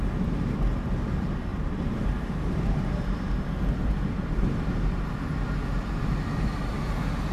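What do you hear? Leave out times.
Steady road and engine noise of a car cruising at highway speed, heard from inside the cabin: a low, even rumble of tyres and wind that does not change.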